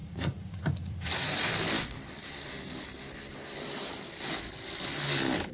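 A cordless electric ratchet runs a 10 mm bolt into the A-pillar gauge mount. A few light clicks come first as the socket is set on the bolt. Then the motor runs steadily for about four and a half seconds and cuts off suddenly near the end.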